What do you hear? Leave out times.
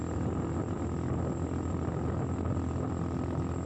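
Motorcycle riding at road speed: a steady engine drone mixed with road and wind rush, with a thin high whine that drops out now and then.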